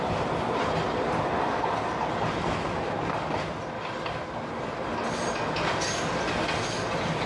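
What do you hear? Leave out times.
Train running along the line, heard from on board: a steady rumble and rattle of wheels on rails.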